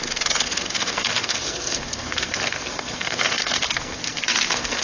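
Aluminium hair-colouring foil crinkling as it is handled and folded over a bleached strand of hair, a steady run of soft crackles.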